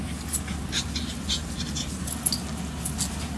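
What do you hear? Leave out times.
Dogs, among them a Rhodesian Ridgeback and a Carolina dog, play-wrestling on grass: scuffling and panting, with scattered light clicks and ticks over a steady low hum.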